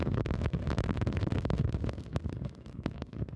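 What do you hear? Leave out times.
Close handling noise from a cardboard box being handled right by the microphone.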